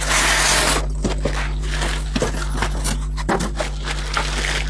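A brief burst of rustling, scraping packaging as a heater wrapped in a plastic bag is pulled out of its cardboard box and polystyrene packing, followed by a few light knocks and taps as it is handled.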